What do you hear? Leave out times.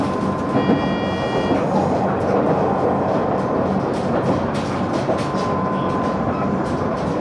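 KiHa 100 diesel railcar running at speed, heard from inside the car: a steady rumble of engine and wheels on rail.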